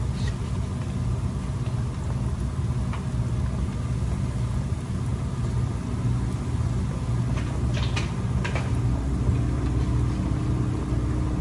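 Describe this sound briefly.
Ribs deep-frying in a pot of hot oil, the oil bubbling steadily over a constant low mechanical hum.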